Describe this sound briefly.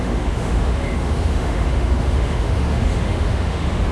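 Steady low rumble of street traffic.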